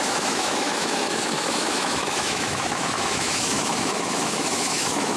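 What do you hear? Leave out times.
Continuous scraping hiss of snow under a rider sliding down a groomed slope, mixed with wind noise on the microphone.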